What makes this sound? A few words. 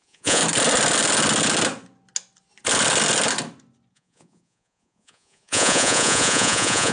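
impact wrench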